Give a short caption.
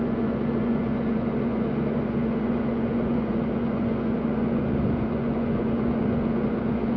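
Fire engine's engine running steadily with a constant, unchanging hum.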